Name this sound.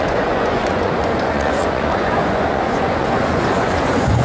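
crowd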